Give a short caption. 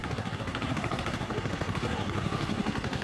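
Single-cylinder diesel engine of a two-wheel walking tractor running steadily under load, its lugged wheels churning through sticky mud while it pulls a trailer of rice sacks. The engine has a fast, even chugging beat.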